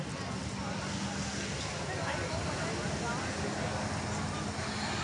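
A steady low engine drone, with people's voices chattering in the background.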